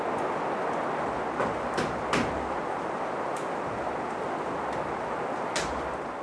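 Steady rain falling outside, with a few sharp wooden knocks as a window frame is fitted into timber wall framing. The sound fades out near the end.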